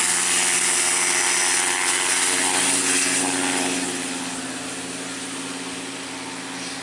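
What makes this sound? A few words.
paramotor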